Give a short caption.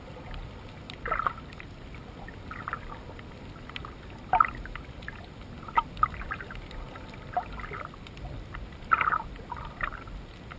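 Underwater ambience.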